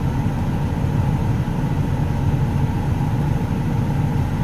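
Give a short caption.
Steady low rumble inside a car's cabin, the car's engine running while the car sits nearly still in traffic.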